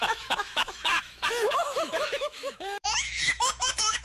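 Loud laughter in repeated short 'ha-ha' bursts, each rising and falling in pitch. About three seconds in it cuts abruptly to a higher, faster burst of laughter.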